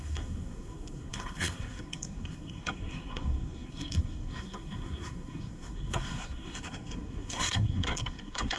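Scattered light clicks and knocks of hands handling gear on a bass boat's deck, the sharpest two close together near the end.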